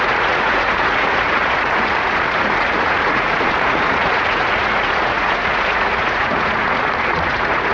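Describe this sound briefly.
Studio audience applauding steadily.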